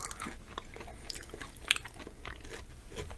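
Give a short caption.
Close-miked chewing and crunching of chocolate-covered potato chips, with irregular sharp crunches throughout.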